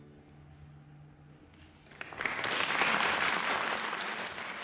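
The last low note of a string ensemble dies away in the hall's reverberation, then an audience breaks into applause about two seconds in, swelling quickly and then slowly tapering off.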